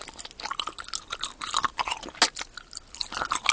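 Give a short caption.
Close-miked chewing and biting of a red strawberry-shaped jelly sweet.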